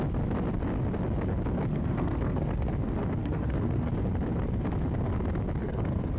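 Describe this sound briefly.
Twin Mercury Racing 1350 V8 engines of an MTI 48-foot offshore catamaran running at speed: a loud, steady drone mixed with rushing water and wind on the microphone, with a faint steady high whine above it.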